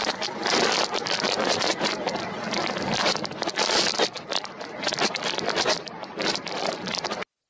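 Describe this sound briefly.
Strong wind buffeting the camera's built-in microphone in irregular gusts and crackles.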